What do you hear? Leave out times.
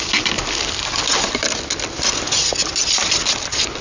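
Plastic ice-fishing tip-ups and a plastic bucket of gear being handled: an irregular run of short clicks, knocks and crinkling rustles.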